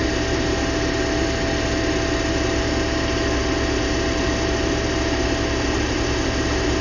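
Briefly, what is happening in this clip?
Engine of a heavy logging machine idling steadily: an even hum with a thin steady whine above it, unchanging throughout.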